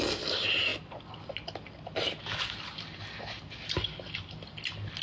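A sauce-covered grilled oyster slurped and bitten off a skewer in the first second, then chewing with many short wet mouth clicks and smacks.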